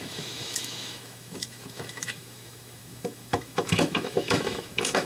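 Small clicks and taps of a screwdriver and metal parts as an opened CD player's chassis is being screwed back together: a few scattered clicks at first, then closer together and louder in the last two seconds.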